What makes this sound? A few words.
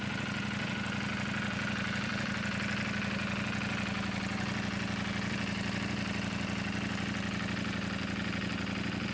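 motorcycle engine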